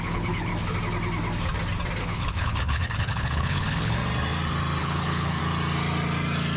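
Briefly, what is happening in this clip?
Ford 7.3 IDI V8 diesel engine running steadily at idle.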